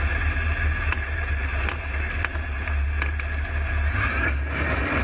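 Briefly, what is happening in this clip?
Ultralight aircraft engine running loud and steady with rushing air, heard from inside the open cockpit during the takeoff roll and climb.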